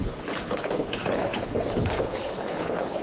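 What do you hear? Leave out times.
Inline hockey skate wheels rolling and clattering over plastic sport-court tiles, with frequent sharp clicks and clacks, over a steady hum.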